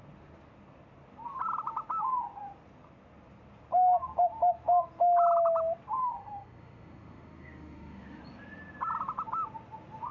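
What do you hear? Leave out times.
Young Bangkok-strain zebra dove (perkutut) cooing in repeated phrases.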